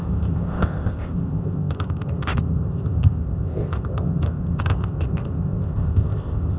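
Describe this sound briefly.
Scattered clicks and taps from an FPV quadcopter and a prop wrench being handled to get at a loose propeller, over a steady low rumble of wind on the microphone.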